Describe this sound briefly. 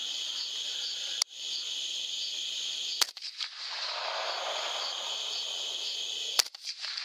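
Suppressed Aero Precision AR-style rifle fired about a dozen times.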